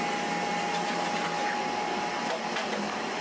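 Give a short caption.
Steady mechanical whirring inside a paratransit bus, with a constant whine and a few light clicks.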